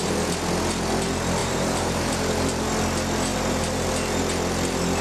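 An engine running steadily, a low even hum that does not change.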